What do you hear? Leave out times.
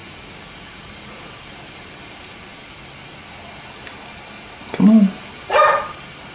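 Soft rustling and clicks of steel feeding tongs and a thawed rodent being worked in a plastic rack tub of wood-chip bedding over a steady high hiss.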